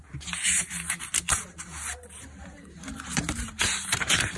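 Paper being handled by hand: pages of a planner and a memo pad rustling and rubbing under the fingers, with one sharp tap about one and a half seconds in.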